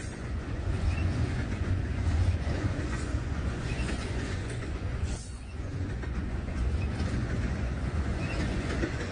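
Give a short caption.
Double-stack intermodal freight train rolling past close by: a steady low rumble with the clatter of well-car wheels over the rails.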